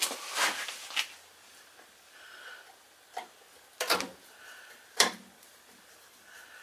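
Scattered clicks and scrapes of a Phillips screwdriver and hands working at the kill switch of a Tecumseh 8 HP snowblower engine. There is a cluster of scrapes at the start and two sharp metallic clicks later on.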